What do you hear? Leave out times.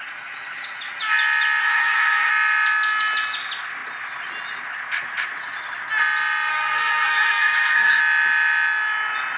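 Birds chirping throughout over a steady low hum.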